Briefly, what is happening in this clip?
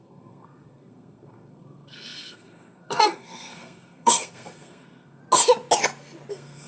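Coughing.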